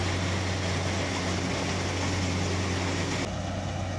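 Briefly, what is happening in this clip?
Kubota DC-70 rice combine harvester running while cutting rice: a steady diesel engine hum with a wide mix of machinery noise over it. The sound shifts abruptly several times.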